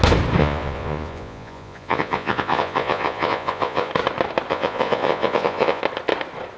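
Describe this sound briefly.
Daytime ground fireworks battery going off.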